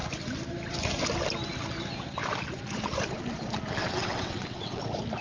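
Shallow river water sloshing and splashing as a man wades and works his hands and arms through water hyacinth, with a few louder splashes and a steady low hum underneath.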